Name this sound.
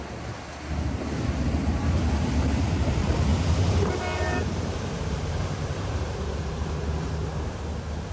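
boat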